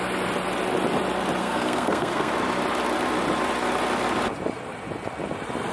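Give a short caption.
Boat motor running steadily under way, with water rushing past the hull.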